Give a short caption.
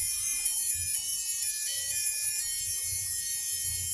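Small brushless motors of an FPV quadcopter whining high and steady at armed idle, the pitch stepping slightly a couple of times.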